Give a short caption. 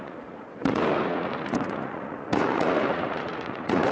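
Aerial fireworks going off in a steady barrage.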